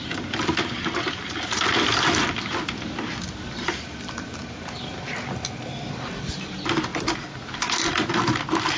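Metal kitchen tongs clicking and scraping as live blue crabs are grabbed out of a plastic bucket, their shells rattling against each other, with louder bursts of clatter about one and a half seconds in and again near the end.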